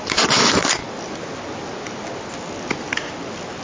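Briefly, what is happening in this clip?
Handling noise on a handheld camera.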